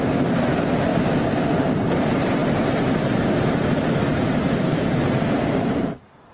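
Hot-air balloon's propane burner firing overhead, loud and steady, cutting off suddenly about five and a half seconds in.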